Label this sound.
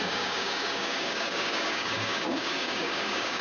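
water spray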